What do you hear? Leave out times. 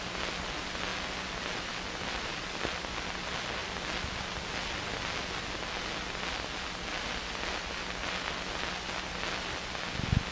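Steady hiss and faint crackle with a low, steady hum.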